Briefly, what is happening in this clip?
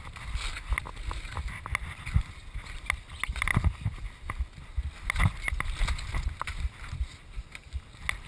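Mountain bike ridden fast down a rough dirt trail.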